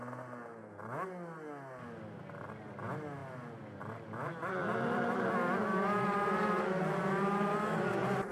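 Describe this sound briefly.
Two-stroke shifter kart engines.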